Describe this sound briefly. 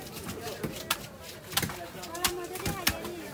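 Heavy cleaver chopping through a large catla carp on a wooden block: sharp, irregular chops throughout, with voices chattering underneath.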